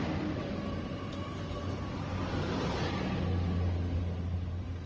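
Great Western Railway Class 802 bi-mode train departing, its underfloor diesel engines running with a steady low drone as the carriages pass close by over a haze of running noise. The drone grows stronger in the second half.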